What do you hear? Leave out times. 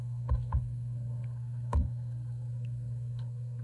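A chinchilla's fur brushing against the phone in brief scratchy rustles, with four soft thumps as it bumps the phone, over a steady low hum.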